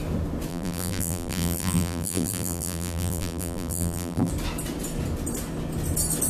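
Plastic squeeze bottle of tartar sauce being shaken and squeezed, sputtering and squelching in a run of short, irregular bursts.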